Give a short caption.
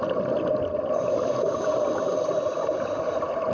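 Muffled underwater noise picked up by a diver's camera: a steady rumbling hum of water against the housing.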